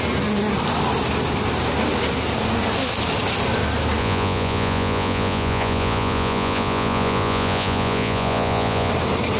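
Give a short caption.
A crowded honey bee colony buzzing around its opened hive: a steady, even hum.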